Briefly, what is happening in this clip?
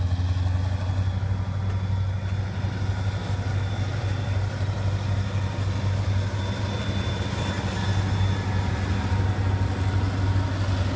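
Diesel locomotives of an EJ&E freight train running with a steady low engine rumble as the train rolls past.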